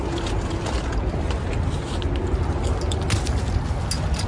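Steady low wind rumble on the microphone by open water, with a single sharp click a little before three and a half seconds in and a few faint ticks.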